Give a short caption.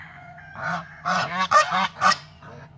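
Flock of domestic geese honking.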